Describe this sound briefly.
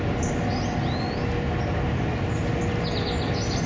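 Small songbirds calling.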